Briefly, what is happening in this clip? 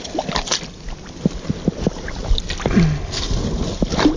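Shallow pond water sloshing and splashing while a snapping turtle is hauled in on a hand line, with scattered knocks and clicks of handling.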